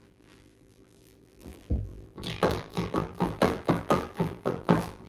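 Hog-bristle paintbrush tapping in a small tray of odorless mineral spirits to rinse out the paint. A single knock comes about two seconds in, then a quick run of taps, about four a second, for some three seconds.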